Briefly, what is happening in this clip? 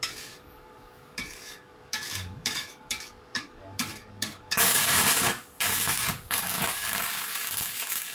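Stick-welding arc from an inverter arc welder burning an electrode on galvanized and rusty steel.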